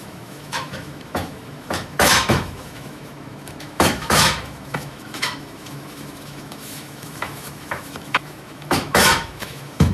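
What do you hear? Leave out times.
Irregular thuds and slaps of large lumps of bread dough being cut, shaped into balls and set down on a floured work table, a few sharp knocks louder than the rest, over a low steady hum.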